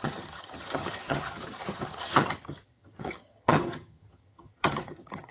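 Crinkly plastic wrapping of a minifigure package crackling as it is handled, then a few separate sharp clicks and knocks in the second half.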